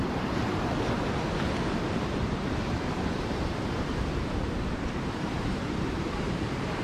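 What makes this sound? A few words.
ocean waves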